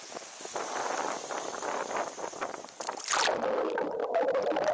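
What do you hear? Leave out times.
Ocean water sloshing and splashing close to the microphone in shallow surf. It swells and falls irregularly, with a few sharper splashes.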